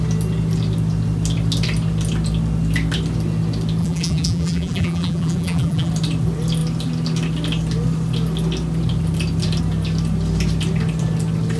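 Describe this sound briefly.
Two budgerigars in a wire cage making scattered faint clicks and ticks as they shift on their perches, over a steady low hum.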